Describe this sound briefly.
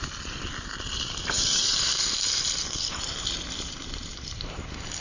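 Pork sizzling quietly in a pan over a small fire, cooking slow.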